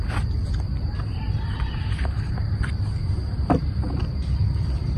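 Steady low background hum with a few faint clicks and taps, one sharper click about two-thirds of the way through.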